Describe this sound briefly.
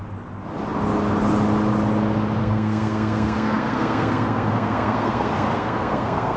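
A motor vehicle passing close by.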